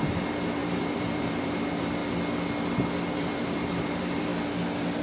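Steady mechanical hum of a running room appliance, with two low tones held under it. A couple of faint clicks come about half a second and two and a half seconds in.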